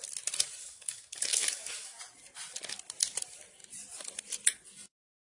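Thin plastic piping bag crinkling and rustling in irregular bursts as thick whipped cream is spooned into it, with scattered small clicks. The sound drops out completely for a moment near the end.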